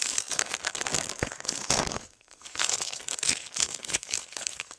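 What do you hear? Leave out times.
Plastic packaging crinkling and crackling as it is worked and cut open with a knife.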